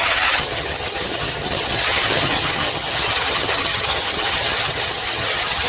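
Sugar syrup poured into hot, butter-roasted semolina in a pan, sizzling with a loud hiss that drops off sharply about half a second in, then a quieter steady sizzle as more syrup goes in and is stirred.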